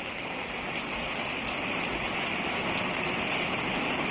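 Applause from a large audience of members of Congress: dense, even clapping that swells slightly louder.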